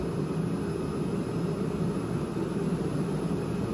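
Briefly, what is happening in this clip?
CNC oscillating knife cutting machine running.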